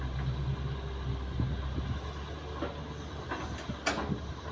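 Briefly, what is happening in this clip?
Diesel engines of a Kobelco hydraulic excavator and dump trucks running steadily.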